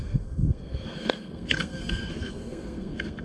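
A small crappie dropped back into the water with a sharp splash. This is followed by a run of knocks, clicks and scrapes as fishing gear is handled on a plastic kayak.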